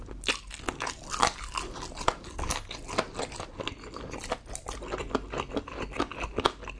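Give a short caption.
Crispy seasoned fried chicken being bitten and chewed close to the microphone: a steady stream of crunching crackles from the coating, with wet chewing between bites.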